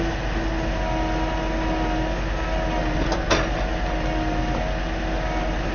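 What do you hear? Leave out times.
Scania timber truck's engine running to drive its loader crane's hydraulics, a steady drone with a humming whine, as the crane grapple lifts pine logs off the load. Several sharp knocks of logs bumping against each other and the load.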